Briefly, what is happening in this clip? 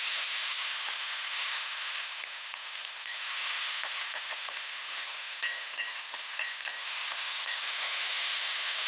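Chopped tomatoes and green peppers sizzling in a pan over a wood fire.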